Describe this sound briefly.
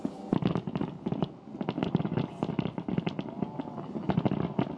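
A dense fireworks barrage.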